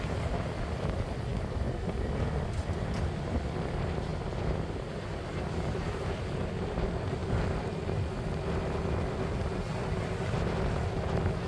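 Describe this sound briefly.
Motorbike riding along a road.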